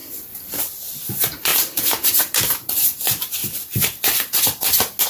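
A deck of cards being shuffled by hand: a rapid, irregular run of sharp card clicks and slaps starting about half a second in.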